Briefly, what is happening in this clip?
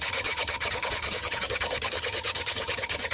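Small hand-held rotary tool with a sanding drum whining steadily as it sands a wooden knife handle, its pitch wavering under load.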